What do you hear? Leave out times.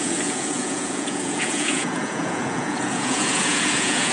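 Battered chicken deep-frying in a wok of hot oil.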